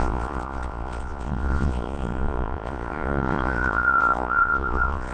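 Road traffic passing close by: cars and a box truck going past with a low rumble and tyre noise. A brief high squeal in a few short pieces comes about three and a half seconds in.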